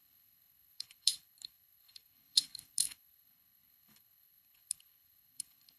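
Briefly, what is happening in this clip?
Small steel parts of a replica Circassian miquelet flintlock lock clicking and clinking as they are handled and fitted together by hand, with a soft rustle of handling between them.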